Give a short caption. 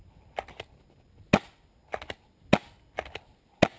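Paintball markers firing single shots.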